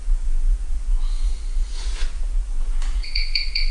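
A faint low hum, then from about three seconds in the ticking of a Valjoux 22 chronograph movement picked up and played through a timegrapher's speaker: even, sharp ticks at five a second, the watch's 18,000 beats per hour.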